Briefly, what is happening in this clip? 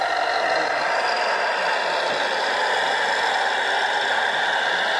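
Scale RC Volvo L250 G wheel loader running: its sound module plays a steady diesel engine sound, with faint rising and falling whines, as the loader drives and fills its bucket with dirt.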